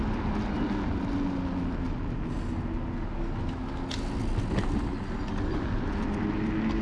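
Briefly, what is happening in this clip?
Apollo Explore electric scooter riding along a city street, heard from a camera on its handlebars: steady road and wind rumble with a motor whine that slowly rises and falls in pitch with speed, and a few sharp knocks from bumps.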